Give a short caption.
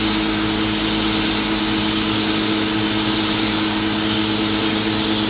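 Hot-air heat gun running steadily, its fan blowing a constant rush of air with a low hum, as it heats a chip on a circuit board to reflow the solder.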